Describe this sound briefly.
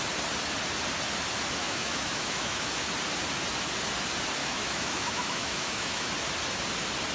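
Waterfall of many streams pouring down a cliff face into a rocky plunge pool, a steady, unbroken rush of falling water.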